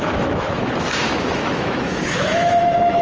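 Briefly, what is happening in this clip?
Ice hockey play heard from a goalie's mask: a steady rush of skates carving on the ice.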